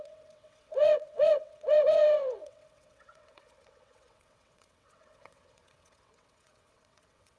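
Barred owl hooting in its rhythmic 'who cooks for you, who cooks for you-all' pattern: a run of short, closely paired hoots that ends about two and a half seconds in on a longer, falling final note.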